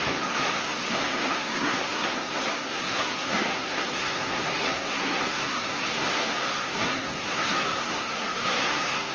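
PP/PE plastic bottle recycling and washing line running: a steady rushing machinery noise with a constant high whine over it.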